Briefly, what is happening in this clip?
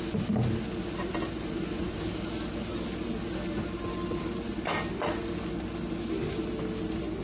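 Sliced onions frying in oil in a nonstick pan, sizzling steadily.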